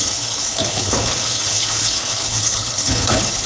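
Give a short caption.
Floured beef liver steaks sizzling steadily as they sear in hot oil in a pot.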